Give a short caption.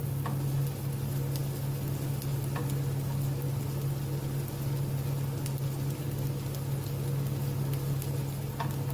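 Chopped onion sizzling in olive oil in a nonstick frying pan, stirred with a silicone spatula that clicks now and then against the pan, over a steady low hum.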